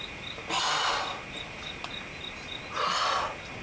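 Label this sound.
breathing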